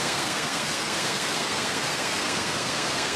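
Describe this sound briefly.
Steady, even rush of water from the waterfall and stream in Smoo Cave, a sea cave.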